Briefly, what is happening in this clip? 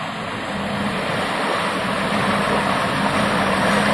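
Toyota Hilux pickup's engine pulling steadily at low speed through deep mud, with a rising wash of noise from its tyres churning and splashing through the wet mud, getting louder as the truck comes closer.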